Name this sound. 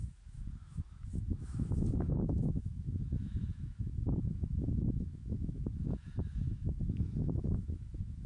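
microphone noise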